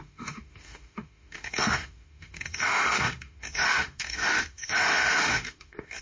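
Cordless drill-driver running in several short bursts from about two and a half seconds in, its motor pitch rising and falling as it drives furniture bolts.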